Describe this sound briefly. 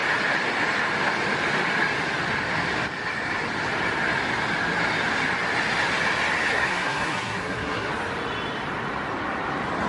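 An HXD1D electric locomotive and its string of passenger coaches passing at speed.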